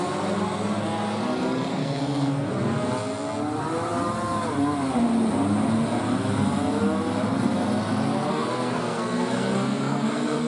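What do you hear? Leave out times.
A field of small compact figure-8 race cars racing together, several engines overlapping and revving up and down in pitch as the cars accelerate and lift around the track.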